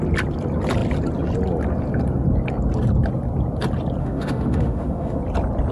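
Small fishing boat under way: a steady low rumble, with water slapping against the hull in short, irregular ticks.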